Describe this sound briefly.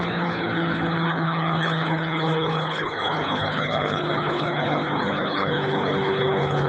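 Highly modified Kohler Command V-twin engine, bored out to 72 cubic inches, running hard at steady high speed.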